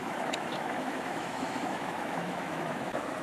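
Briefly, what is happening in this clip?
A small rocky stream rushing steadily over stones, with a few faint clicks above the flow.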